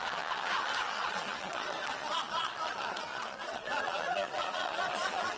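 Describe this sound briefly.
Studio audience laughing loudly at a punchline.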